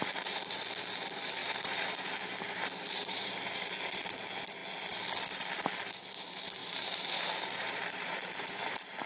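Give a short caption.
Stick-welding arc from a 1/8-inch 7018 electrode at about 120 amps, laying a bead on a 1/4-inch steel lap joint: a steady crackling sizzle with no breaks.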